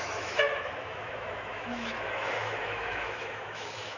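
A steady rushing background noise with a low hum running under it.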